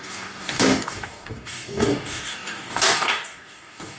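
Two sharp knocks about two seconds apart, the first a little under a second in and the second about three seconds in.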